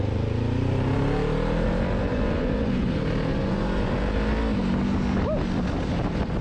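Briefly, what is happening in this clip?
Kawasaki Ninja 500R's parallel-twin engine running on the road.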